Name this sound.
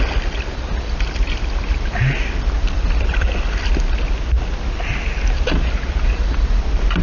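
kayak paddling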